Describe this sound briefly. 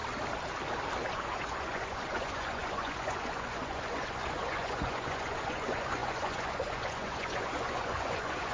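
A gentle stream running steadily, its water trickling and babbling over rocks in an even, unbroken wash.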